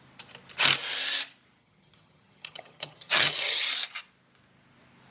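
Cordless drill-driver running in two short bursts, each under a second, backing out the 8 mm bolts of a scooter's transmission case cover, with a few light clicks between.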